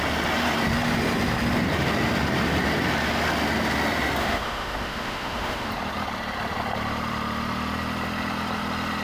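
Motorcycle engine running on the road under heavy wind noise on the helmet microphone. The sound is steady, and the hiss thins out about halfway through.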